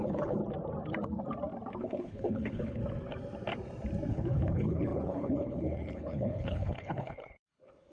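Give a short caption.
Scuba divers' regulator breathing heard underwater.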